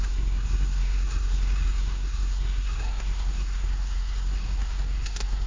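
Honda Stream RN6's four-cylinder engine idling steadily through a Mugen sport exhaust, heard right at the tailpipe. A brief loud hiss comes in the first half-second and a single click near the end.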